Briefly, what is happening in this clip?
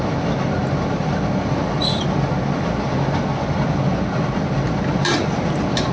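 Metal ladle clinking against a metal karahi and a serving bowl while mutton curry is scooped out.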